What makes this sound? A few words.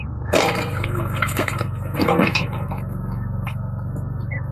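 metal bowl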